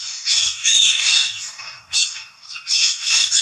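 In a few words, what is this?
animal call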